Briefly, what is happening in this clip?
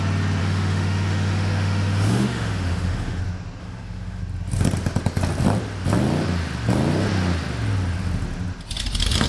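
Small-block Chevy V8 in a 1977 Chevy C10 running through new AP Xlerator stainless mufflers with no catalytic converters, with a slight rumble. It idles steadily.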